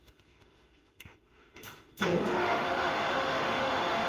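A few light clicks, then about two seconds in a Victor 1660 geared-head manual lathe starts up. Its spindle and chuck then run steadily: a loud, dense whir with several steady tones through it.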